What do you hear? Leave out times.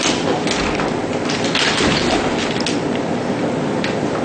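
Scattered light clicks and rustles of a kitten playing at a woven wicker basket on a wooden floor.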